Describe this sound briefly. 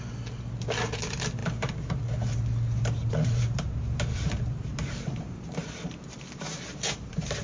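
Hands working a glued PVC pipe and fitting on a pool pump.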